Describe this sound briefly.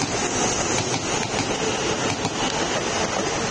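Keisei 3600-series electric train pulling out past the platform: a steady rush of running noise with irregular clacks of wheels over the rails, fading slowly as the last cars go by.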